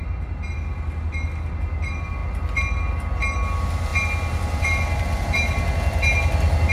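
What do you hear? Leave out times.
Norfolk Southern diesel locomotives passing close by, their engines running with a deep steady rumble that grows louder as they draw near. A bell rings steadily through the first part.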